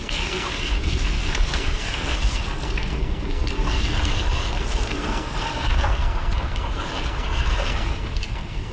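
1:1 sugar syrup pouring from a plastic bucket into a plastic tray hive feeder, a steady splashing trickle. Wind buffets the microphone in low gusts, swelling about half a second in and again about five and a half seconds in.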